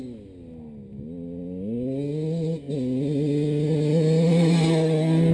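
Dirt bike engine accelerating hard toward the microphone, revving up with a brief dip about two and a half seconds in, like a gear change, then held at high revs and growing steadily louder as it closes in on its full-throttle run-up to skim across a pond.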